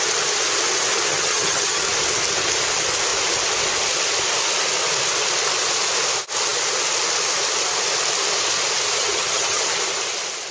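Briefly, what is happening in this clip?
Fountain jets spraying and splashing into their basin.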